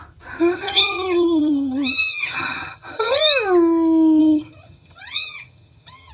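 Two-week-old kitten mewing: a run of about five high cries, two of them long and drawn out, each rising then sliding down in pitch.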